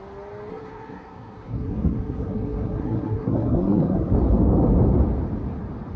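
Thunder: a rumble that breaks in suddenly about two seconds in, swells to its loudest a little after the middle, then dies away near the end.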